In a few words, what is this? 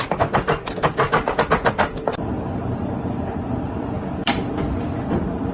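knife chopping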